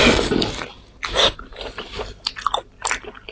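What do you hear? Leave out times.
Close-miked eating: a person biting and chewing a chunk of braised meat in chili sauce. Irregular wet clicks run throughout.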